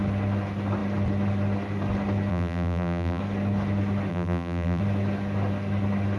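Gorenje front-loading washing machine's motor humming steadily as it turns an overloaded drum of laundry, then cutting off suddenly with a click at the very end.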